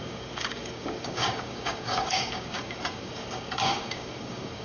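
Metal gears clicking and tapping against each other and the gearbox housing as a bevel gear is lowered onto its shaft and meshed in a KitchenAid stand mixer's gearbox: a few scattered light clicks, with the sharpest one almost four seconds in.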